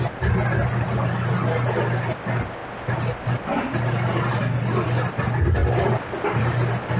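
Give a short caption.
Room noise from a home recording: a steady low hum.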